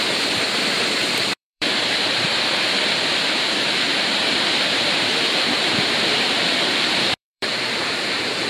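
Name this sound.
water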